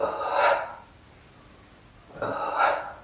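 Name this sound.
breathing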